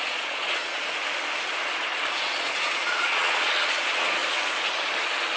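Squid pieces sizzling steadily in melted butter with garlic and onion in a nonstick frying pan as they are stirred with a plastic slotted spatula.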